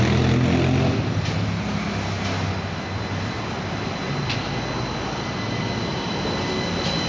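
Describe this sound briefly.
Athens light-rail tram running past on its track: a steady rolling noise with a faint high steady whine, and several sharp clicks as the wheels run over rail joints and points.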